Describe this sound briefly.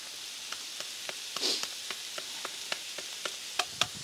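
Cauliflower florets and bacon sizzling on a Blackstone flat-top griddle, a steady faint frying hiss.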